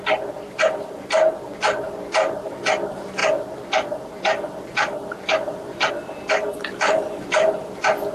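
Clock ticking faintly and steadily, about two ticks a second.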